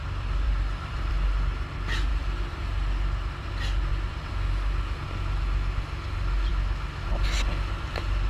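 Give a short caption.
A boat's engine running steadily underway, a heavy low rumble mixed with the rush of its churning wake.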